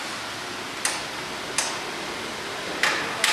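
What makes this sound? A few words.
tool knocks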